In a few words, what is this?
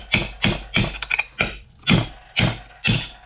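hammer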